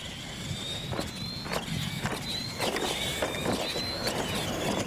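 Electric radio-controlled monster trucks racing on dirt: a high motor whine that shifts in pitch with the throttle, with several sharp knocks as the trucks hit and land off the jumps.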